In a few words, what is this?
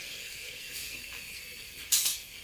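steam iron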